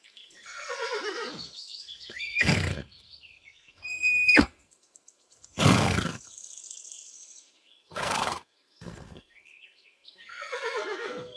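Horse whinnying: a call that falls steeply in pitch about half a second in, and another near the end, with several short breathy blasts and a brief high squeal between them.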